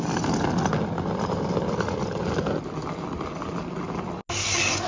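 Small wheels of a folding hand trolley rolling and rattling over paving tiles as it is pulled along. The sound cuts off abruptly about four and a half seconds in and is followed by a brighter hiss.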